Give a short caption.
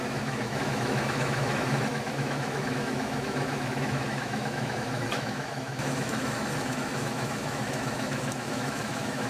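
Milling machine motor and spindle running steadily while a drill bit cuts tapping holes in a metal mounting plate.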